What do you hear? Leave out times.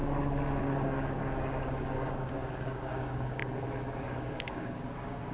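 Helicopter flying overhead.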